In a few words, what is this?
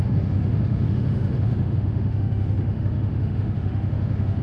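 boat engine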